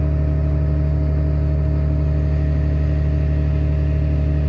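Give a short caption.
Heavy diesel farm machinery running steadily, heard from inside the cabs: a John Deere S660 combine harvester and the tractor pulling the grain cart, while corn is augered out.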